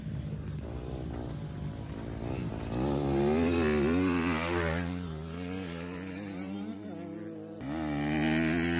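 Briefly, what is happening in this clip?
Dirt bike engines revving hard through a dirt corner, the note rising and falling with the throttle.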